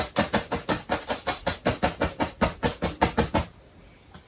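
Fan brush loaded with dark oil paint tapping against a canvas, faint and regular at about four taps a second, as tree branches are dabbed in; the tapping stops about three and a half seconds in.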